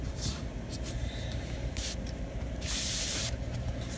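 Hands rubbing and smoothing paper over chipboard: a few short swishes, then a longer, louder swish about three seconds in as the paper-covered board is slid and handled, over a steady low hum.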